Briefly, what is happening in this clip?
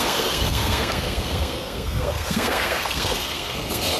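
Shallow seawater sloshing over a shingle shore.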